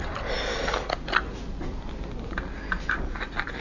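Cooked crab shell being cracked and pulled apart by hand, with scattered sharp cracks and clicks of shell and a brief rasping scrape about half a second in.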